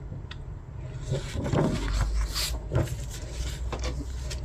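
A thin paper poster handled on a wooden tabletop: soft rustling and rubbing of paper as it is folded and laid down, with a sharp light tap about three seconds in.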